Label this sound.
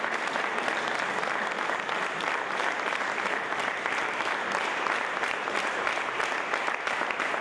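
applause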